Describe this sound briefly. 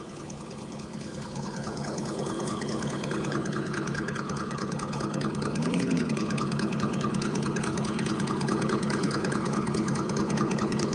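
Radio-controlled scale crawler trucks driving on a dirt trail.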